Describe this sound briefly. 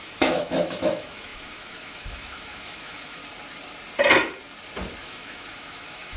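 Kitchen faucet running steadily into a sink.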